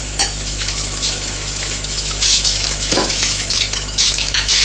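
Soft, irregular rustling and scuffing with a few light clicks.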